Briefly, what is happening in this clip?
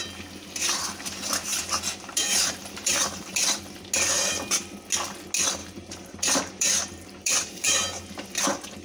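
Steel spatula scraping and clinking against a metal cooking pan as green peas and salt are stirred into a thick masala gravy. The clicks come irregularly and fast.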